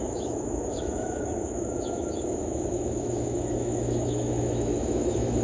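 Insects trilling steadily in the surrounding weeds and grass, a continuous high-pitched buzz, over a low hum that grows a little toward the end.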